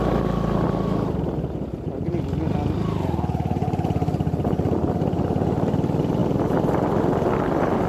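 Motorcycle engine running as the bike rides along a rough dirt-and-gravel road. The engine note drops briefly about one and a half seconds in, then picks up again with a steady, rapid pulsing.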